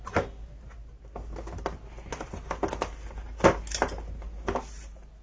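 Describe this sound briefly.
Hand tools such as screwdrivers being pulled from and pushed back into the slots of a moulded plastic tool case: irregular plastic clicks and clacks.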